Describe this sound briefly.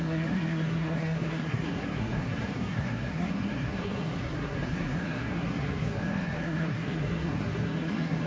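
Cabin noise inside an Airbus A380-800: a steady drone from its four Rolls-Royce Trent 900 engines and the air conditioning.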